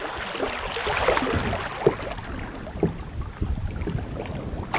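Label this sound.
river water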